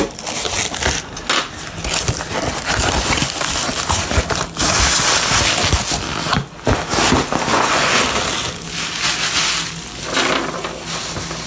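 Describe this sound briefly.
A taped cardboard shipping box being cut and torn open with crackling, rustling noise.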